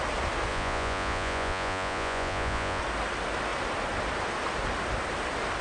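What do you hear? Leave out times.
Boeing 737-700's CFM56-7B jet engines at taxi idle, heard from a distance as a steady rushing roar, with an uneven low rumble underneath.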